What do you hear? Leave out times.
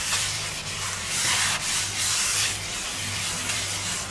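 A wad of kitchen paper rubbing oil around the surface of a nonstick frying pan: a steady scrubbing rustle that swells and eases with the strokes, with a low hum underneath.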